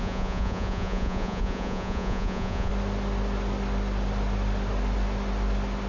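Room tone: a steady electrical hum with an even hiss underneath, unchanging throughout.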